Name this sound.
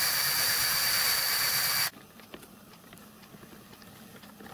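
lathe gears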